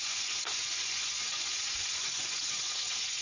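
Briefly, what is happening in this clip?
Minced meat sizzling in a frying pan, a steady hiss.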